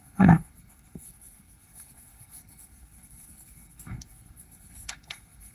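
A coloured pencil scratches softly on paper as it colours in small, even strokes. A few soft clicks come about three and a half and four and a half seconds in.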